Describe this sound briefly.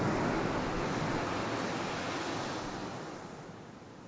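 A single ocean wave breaking on a sandy beach.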